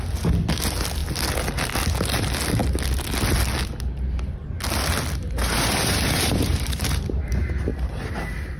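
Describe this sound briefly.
Clear plastic wrapping around a silk saree crinkling and rustling in irregular strokes as the saree is handled and lifted out of its box.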